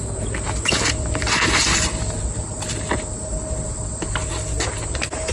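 A few footsteps or rustles on grass, the loudest between a half and one and a half seconds in, over faint outdoor background noise.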